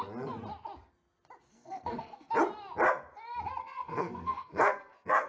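A dog barking, a run of sharp barks about half a second apart in the second half, with a baby laughing between them.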